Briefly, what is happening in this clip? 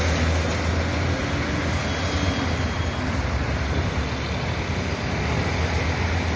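Kenworth W900L semi truck's diesel engine pulling a loaded container under hard throttle, its low drone shifting in pitch in steps.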